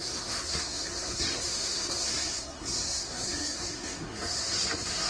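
Shop vacuum running, its hose nozzle sucking leftover alfalfa seed out of the metal seed box of a no-till drill: a steady motor whine under a loud rush of air at the intake, which dips briefly twice as the nozzle moves.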